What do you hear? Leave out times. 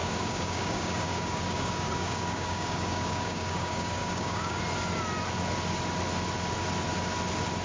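Motorboat running at speed: a steady rush of wind over the microphone and churning wake water, with the boat's engine droning underneath.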